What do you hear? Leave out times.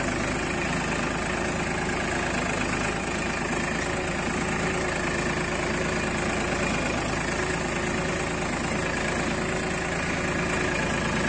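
Escorts tractor's diesel engine running steadily under load while pulling a disc plough through turf.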